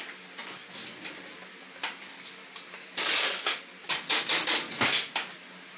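Kitchen clatter of pots, dishes and utensils: scattered clinks, a short rattle about three seconds in, then a quick run of sharp knocks.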